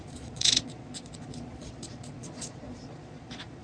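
Thin clear plastic crinkling and scraping under fingertips as a small mask is pressed and adjusted on a toy figure's head. There is one short crinkle about half a second in, then faint scattered ticks and scrapes.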